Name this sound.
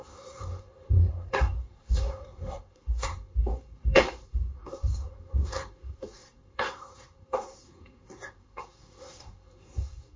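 spatula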